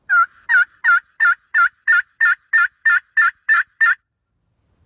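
Handmade wooden pot (friction) turkey call worked with a striker, giving a run of about a dozen hen yelps at about three a second, then stopping.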